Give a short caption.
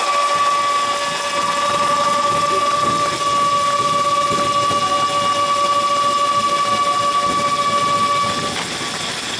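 A small motor's steady whine with several held tones.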